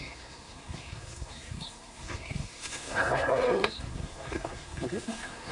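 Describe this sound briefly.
Lioness and her cubs calling: low rumbling grunts.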